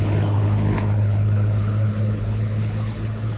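Low, steady hum of a nearby motor vehicle's engine running, easing off a little near the end, over a faint steady high hiss.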